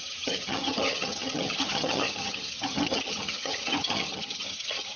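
Bombil (Bombay duck) frying in hot oil in a steel pot: a steady, dense sizzle full of fine crackles, with the pieces being stirred with steel tongs.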